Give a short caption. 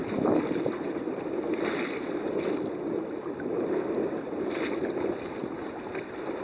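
Wind on the microphone and water washing along a sailboat's hull.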